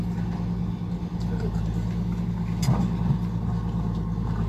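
A motor running steadily with a low, even hum. A single sharp knock about three seconds in.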